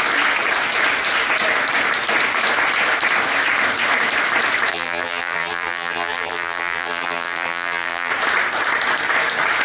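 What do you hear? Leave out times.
A small audience applauding steadily, with many individual hand claps standing out.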